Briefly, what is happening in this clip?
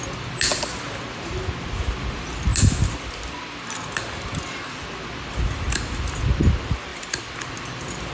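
Spring-loaded toenail nippers snipping through a thick, crumbly fungal toenail: a string of about six sharp clicks.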